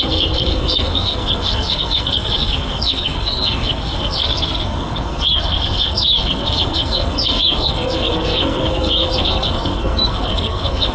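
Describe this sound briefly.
Many small birds chirping at once, a dense run of short high chirps that never stops, over a steady low outdoor background hum.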